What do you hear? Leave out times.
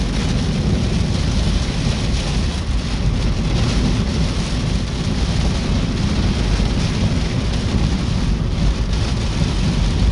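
Heavy rain pelting a moving car's roof and windshield, heard from inside the cabin as a steady loud rush over low road and engine noise.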